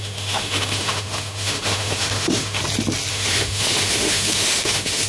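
Bubble wrap and plastic bag packaging crinkling and rustling as it is handled, with one sharp knock about halfway through.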